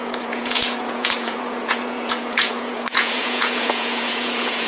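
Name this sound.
slime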